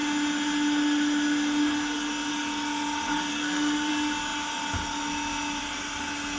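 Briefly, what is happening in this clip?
Cop Rose window-cleaning robot's suction fan running with a steady whine as the robot crawls across the glass pane.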